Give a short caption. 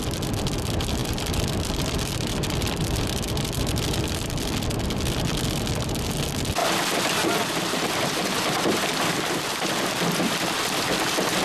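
Rain and hail ticking on a vehicle's windshield and roof over a low rumble.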